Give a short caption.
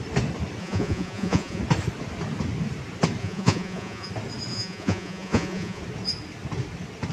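Passenger train carriage running along the track: a steady low rumble with irregular clicks and knocks from the wheels passing over rail joints.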